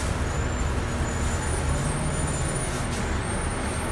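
Steady low engine rumble and road noise inside a city bus cabin.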